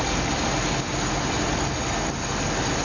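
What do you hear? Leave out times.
Volkswagen Schwimmwagen Typ 166's air-cooled flat-four engine running steadily as the amphibious car cruises under propeller power, under a constant rush of water.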